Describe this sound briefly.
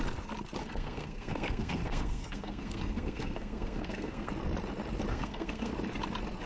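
Mountain bike riding down a rocky singletrack: tyres crunching over loose stones and rock, with the bike rattling and knocking over the bumps.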